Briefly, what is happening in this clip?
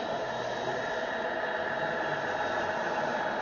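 Scale RC model trucks running: a steady whirring drone with several held tones, as from electric drives and the engine sound of truck sound modules.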